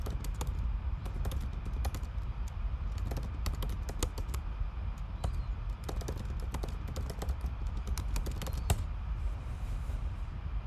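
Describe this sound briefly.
Typing on a computer keyboard.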